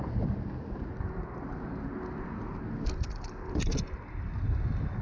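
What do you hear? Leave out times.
BMX bike rolling over pavement and paving bricks: a steady low rumble of the ride.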